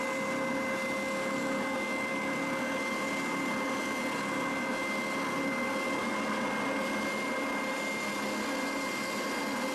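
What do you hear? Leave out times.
Triton TSPST450 oscillating spindle sander running steadily with a 1-inch sanding drum: an even motor drone with a steady high whine, as a strip of wood is sanded against the drum.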